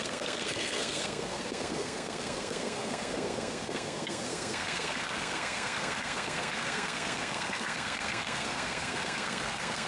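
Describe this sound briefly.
Small woodland brook flowing and trickling steadily over rocks and ice.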